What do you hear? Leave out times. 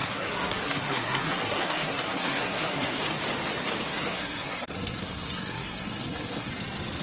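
Hoosier Hurricane wooden roller coaster train running along its track: a loud, continuous rumble and clatter of wheels on rails.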